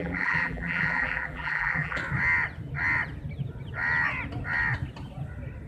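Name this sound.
crow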